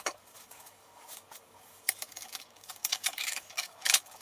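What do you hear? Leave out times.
Small handling sounds of tiling work: scattered light clicks and taps of ceramic tile being set down and handled, and rubbing and scraping of a gloved hand and cloth wiping grout off the tiles.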